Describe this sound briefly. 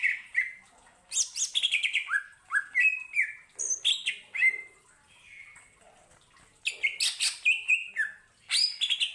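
Male greater green leafbird (cucak ijo) singing loudly in five bursts. The bursts mix rapid sharp chips with short whistled notes that slur down and up in pitch.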